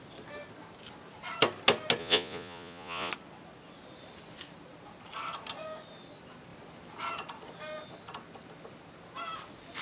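Chickens clucking in short calls at intervals, with a quick run of four sharp clicks about a second in and a few single clicks later.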